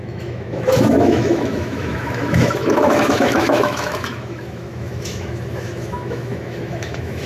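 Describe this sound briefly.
Tank toilet flushing.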